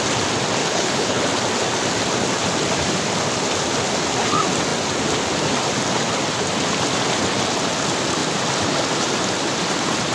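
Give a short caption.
Shallow rocky river rushing and splashing over boulders in small rapids, a steady loud rush of water.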